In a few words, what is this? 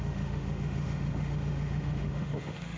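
boat engine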